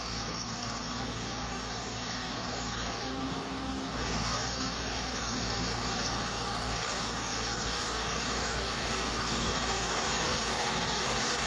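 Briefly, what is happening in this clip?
Massey Ferguson 385 tractor's four-cylinder diesel engine running steadily under load as it tows a trolley loaded with earth.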